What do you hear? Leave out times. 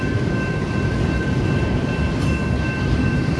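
Double-stack intermodal container cars rolling past on the rail.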